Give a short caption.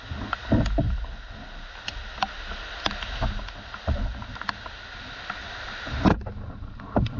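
Wind and handling rumble on a handheld GoPro in the rain, with many sharp taps and knocks as raindrops and branches hit the camera.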